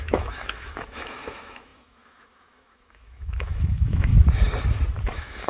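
Wind rumbling on the microphone with footsteps on a rocky trail, dropping out to dead silence for about a second and a half in the middle before returning louder.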